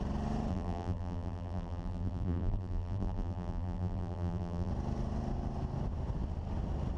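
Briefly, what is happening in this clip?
Motorcycle engine running at road speed, heard from on the bike, with wind noise on the microphone; the engine note changes pitch a few times as the speed changes.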